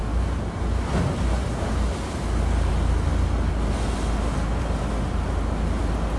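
Wind buffeting the microphone: a steady low rumble with a rushing noise over it.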